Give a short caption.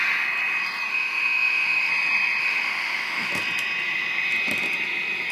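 HO-scale model diesel locomotive running on its track, its small electric motor giving a steady high whine with gear hum, growing louder as it passes close, with scattered light clicks.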